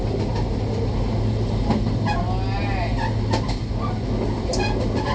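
Diesel train running along the track, a steady low engine drone under the rumble of the wheels on the rails, with scattered sharp clicks.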